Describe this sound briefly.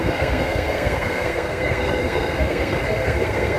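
Container wagons of a Pacific National intermodal freight train rolling past: a steady rumble of wheels on rail, with a constant high whine running through it and a few sharp clicks.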